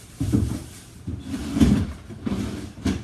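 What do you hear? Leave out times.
Kitchen cupboard doors and drawers being opened and shut while someone rummages for ingredients: an irregular string of knocks and thumps.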